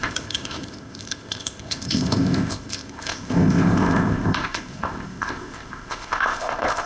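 Small plastic toy pieces and packaging being handled: scattered light clicks and rattles, with two short stretches of duller rustling in the middle and a few sharper clicks near the end.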